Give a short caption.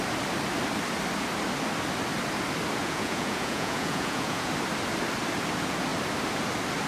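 Fast mountain stream rushing over rocks in white-water rapids: a steady, loud rush of water that does not let up.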